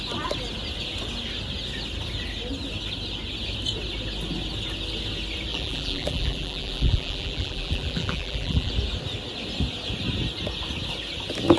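A large flock of young white layer chickens: dense, steady chirping and clucking. Scattered low thumps of movement come through the middle, with one sharper knock near the end.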